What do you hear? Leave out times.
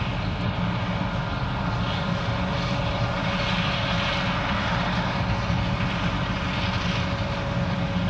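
John Deere 9550 combine running steadily while harvesting corn, with the tractor pulling the grain cart alongside: a continuous diesel engine and machinery drone with a faint steady whine.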